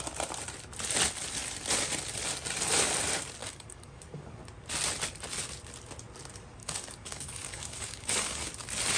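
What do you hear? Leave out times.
Clear plastic bag crinkling and rustling as it is handled and pulled off a plastic toilet brush and holder.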